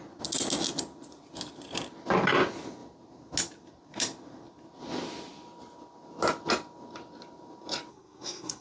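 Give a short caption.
Scattered small clicks, taps and rattles of PC-building hardware being handled: plastic risers, screws and a screwdriver around the CPU cooler's mounting bracket, at irregular intervals with a few louder clatters.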